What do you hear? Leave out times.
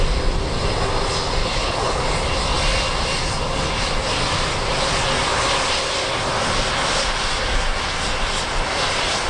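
Airbus A320's IAE V2500 turbofans running at taxi power as the airliner taxis and turns close by: a steady jet rush and whine.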